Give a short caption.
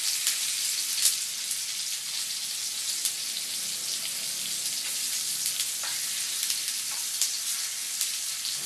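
Strips of pork belly sizzling as they fry in butter in a non-stick pan, with a utensil clicking and scraping against the pan as they are stirred and turned.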